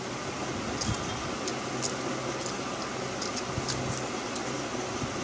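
Steady background hum and hiss, with a few faint light clicks and taps as the Samsung G530H's motherboard is pressed and seated into the phone's frame.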